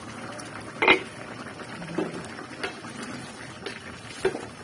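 A stainless steel pot lid clanks sharply once, about a second in, as it is taken off a pan. Then a wooden spatula stirs the food and knocks against the pan four more times, more softly.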